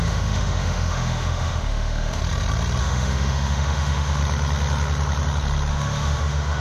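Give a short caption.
Diesel engines of two farm tractors running together in the mud, steady, with the engine pitch swelling and dipping several times as they are revved.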